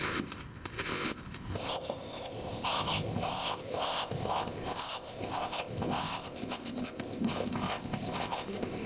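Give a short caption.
The blade of a Cold Steel SR1 Lite folding knife cutting.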